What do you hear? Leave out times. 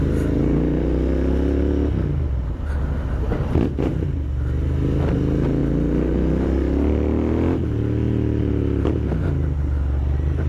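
Royal Enfield Interceptor 650's parallel-twin engine, breathing through an aftermarket exhaust, accelerating hard through the gears. The note climbs in pitch in each gear and drops sharply at each shift, several times over.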